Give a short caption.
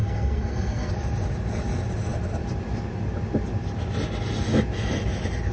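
A pen-like tool scraping faintly along the lines of a card-stock envelope template, with a few light taps.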